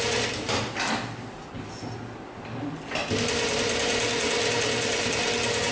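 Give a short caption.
Industrial sewing machine stitching a slanted trouser pocket through fabric and lining, running at a steady fast pace.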